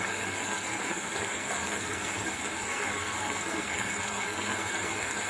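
Steady, even kitchen hum with a hiss over it, machine-like and unchanging, as beef cooks in spiced oil in a pan on a medium flame.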